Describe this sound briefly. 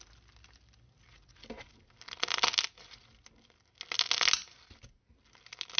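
Blue crunchy slime full of foam beads being squeezed and pressed by hand, giving bursts of crackling and popping.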